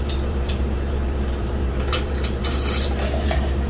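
A person drinking from a large glass jar, heard as faint scattered clicks and swallows, over a low steady hum.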